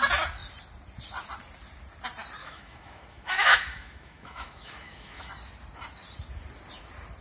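Birds in aviaries calling: a few short, faint calls and one loud, short call about three and a half seconds in.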